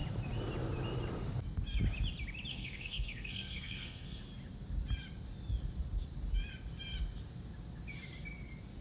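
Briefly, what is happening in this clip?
Steady, high-pitched chorus of insects such as crickets, with a bird calling in short bursts of quick chirping notes about half a dozen times.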